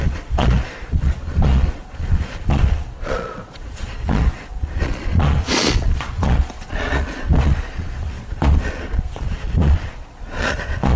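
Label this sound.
footsteps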